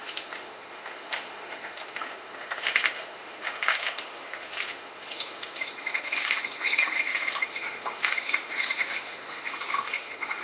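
A thin stream of hot water is poured from a gooseneck kettle onto coffee grounds in a ceramic pour-over dripper, making faint, uneven trickling and dripping.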